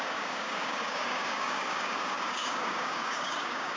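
Steady background noise, with a few brief high-pitched sounds about two and a half and three and a half seconds in.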